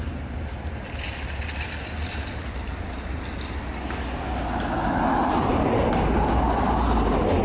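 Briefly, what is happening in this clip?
Busy road traffic: a steady rumble of engines and tyres, with vehicles passing close by one after another.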